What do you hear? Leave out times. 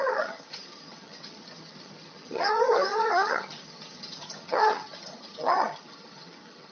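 Dogs playing and vocalizing: two longer whining yowls that waver up and down in pitch.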